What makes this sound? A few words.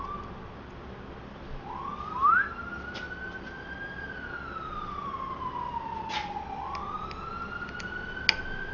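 siren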